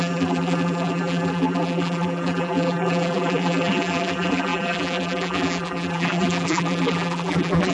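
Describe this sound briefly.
Off-road car's engine running steadily as it drives over muddy ruts.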